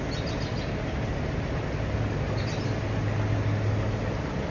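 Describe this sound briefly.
Steady outdoor background rush beside a creek.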